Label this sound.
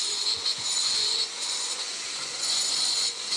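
power tool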